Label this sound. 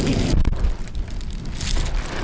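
wind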